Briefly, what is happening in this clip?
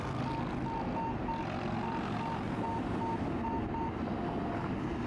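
A fire truck's diesel engine running loud and steady, with a back-up alarm beeping repeatedly through most of the first three quarters, dropping out for stretches before stopping.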